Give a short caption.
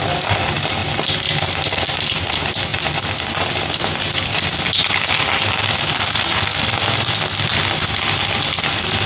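Hot cooking oil in a wok crackling and popping as deep-fried pastel pastries are lifted out with tongs. The pops thin out.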